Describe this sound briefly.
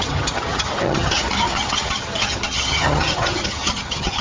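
Egg mixture sizzling on a flat steel griddle, with a metal spatula and tongs scraping and clicking against the griddle surface throughout.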